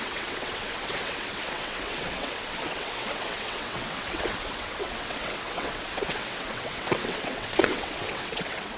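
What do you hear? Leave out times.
Rushing water of a rain-swollen creek: a steady wash, with irregular small splashes.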